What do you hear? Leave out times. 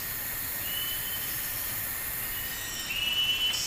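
Forest insects keep up a steady high-pitched chorus.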